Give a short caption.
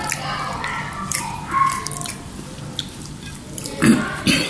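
A person chewing food close to the microphone.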